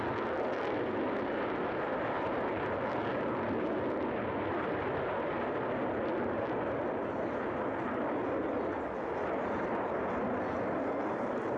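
Jet engine noise from a pair of Dassault Mirage 2000 fighters flying in formation: a loud, steady rush with no distinct tones.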